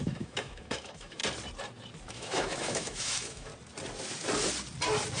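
Boots shuffling in dry leaves and a rusty corrugated tin skirting sheet scraping and knocking as it is worked loose and pulled away from the house's foundation, with a sharp knock about four and a half seconds in.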